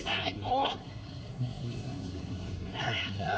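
Voices of people nearby talking, then a long drawn-out call near the end, over a steady low rumble of traffic.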